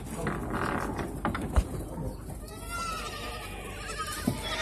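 Boer–West African cross goats bleating as the kids are let out to rejoin their mothers: wavering calls begin a little over halfway in, with another starting near the end. They follow a couple of seconds of busy scuffling and sharp clicks.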